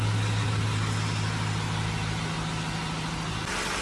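Toyota Land Cruiser 200's V8 engine idling, a steady low hum that fades slowly. Near the end the hum gives way abruptly to a softer hiss.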